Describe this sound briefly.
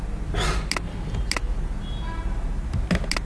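Computer mouse buttons clicking: three or four sharp single clicks, spread out, over a low steady hum.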